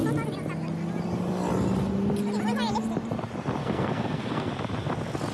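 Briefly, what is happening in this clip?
Bus engine accelerating.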